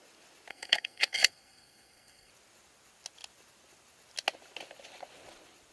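A quick series of sharp clicks and knocks about half a second in, and another shorter cluster a little past the middle, from handling an over-and-under shotgun in a hide, with faint rustling between them.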